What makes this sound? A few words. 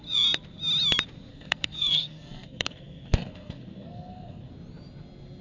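pyrotechnics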